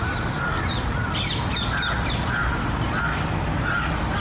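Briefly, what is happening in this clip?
Ring-necked parakeet chicks begging with harsh, repeated calls while the adult feeds them beak to beak.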